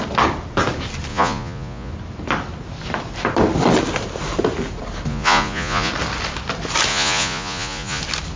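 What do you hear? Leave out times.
Irregular rustling and crinkling with a few sharp clicks.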